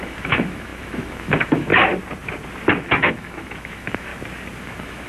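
Irregular knocks and thumps on wood, like footsteps on boards and a door, with a short scraping noise about one and a half seconds in. A steady low hum from the old film soundtrack runs underneath.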